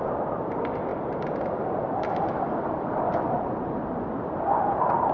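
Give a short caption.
Steady rushing noise of wind and rough lake water.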